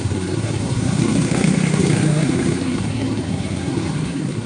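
Yamaha four-stroke underbone motorcycle engine running in neutral with its clutch freshly reassembled; it swells a little louder about half a second in, then eases back to idle.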